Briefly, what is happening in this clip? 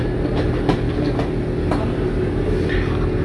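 Steady low mechanical hum.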